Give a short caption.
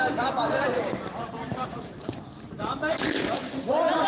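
Men's voices talking and calling out.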